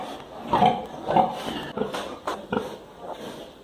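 Piglets squealing and grunting in short calls as they jostle for the sow's teats. The calls are thickest in the first second and a half and thin out afterwards, with a few short knocks around the middle.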